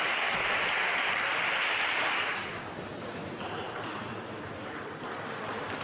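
Spectators applauding after a table tennis point, dying away about two seconds in. Then the sharp clicks of the celluloid ball off bats and table as the next rally is played.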